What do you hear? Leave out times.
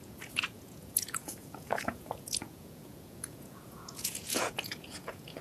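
Close-miked chewing and mouth sounds of a person eating soft strawberry crepe cake with cream, made up of many short, irregular clicks and smacks.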